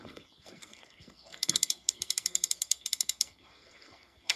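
Fishing reel clicking rapidly through its ratchet for about two seconds, around ten clicks a second, followed by a couple of single clicks near the end.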